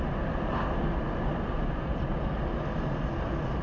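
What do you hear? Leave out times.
Steady road noise inside a car cabin at about 90–100 km/h: tyre roar and engine drone, heard through the dashcam's microphone, with no change in pitch or level.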